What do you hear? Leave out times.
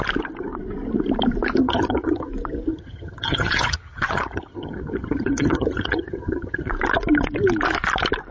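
Pool water splashing and bubbling as children jump in and swim, picked up by a GoPro in its waterproof housing as it goes under and above the water.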